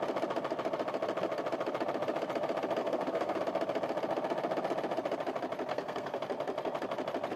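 Singer electric sewing machine running steadily at speed, stitching a long straight seam with a fast, even rhythm.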